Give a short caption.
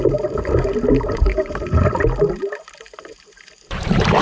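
Muffled underwater sound through a camera housing: faint clicks, gurgles and bubbling water.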